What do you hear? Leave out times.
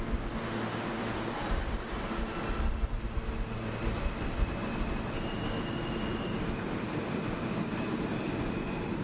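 New York City Subway R160 trains running through an underground station: a loud, steady rumble of cars on the rails.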